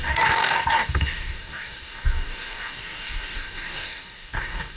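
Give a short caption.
Water from a fire hose spraying and splashing onto burning debris in intermittent surges, with voices calling in the background.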